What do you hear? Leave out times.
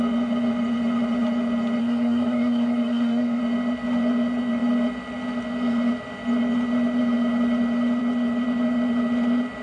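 Webasto diesel-fired auxiliary heater under a 2001 Dodge Cummins pickup running, its combustion blower motor giving a steady hum with a few brief dips.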